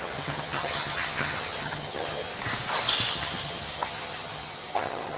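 Footsteps clicking irregularly on a hard stone floor, echoing in a large stone hall, with a brief hiss about two and a half seconds in.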